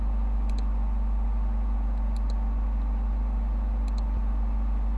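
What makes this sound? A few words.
electrical hum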